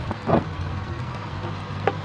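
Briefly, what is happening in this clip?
Dynahoe 160 backhoe's engine running steadily as the hydraulics work the boom and bucket.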